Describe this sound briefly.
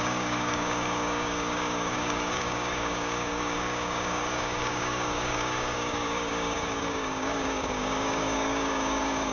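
A small engine running steadily.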